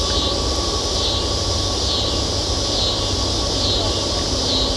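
High, steady chorus of insects that swells and fades in a regular rhythm, over a low rumble.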